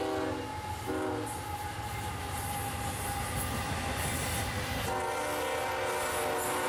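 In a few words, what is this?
freight train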